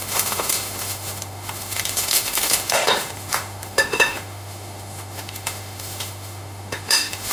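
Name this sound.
microwave oven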